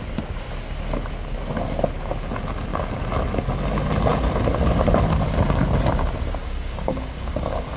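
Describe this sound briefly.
Peugeot 405 sedan creeping down a steep gravel track, its engine and tyres rumbling over loose stones and growing louder as it comes close, with sharp pops of stones under the tyres.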